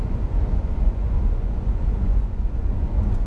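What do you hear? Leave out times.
Steady cabin noise of a car cruising on a motorway: a constant deep rumble of tyres, wind and engine with a faint hum.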